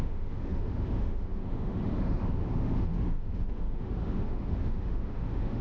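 Steady in-cabin noise of an Audi A6 2.8 V6 petrol car cruising: low engine and tyre drone with wind rushing past.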